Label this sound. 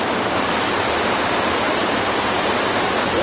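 river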